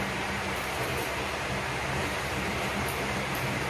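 Steady background noise: an even hiss with a low, steady hum.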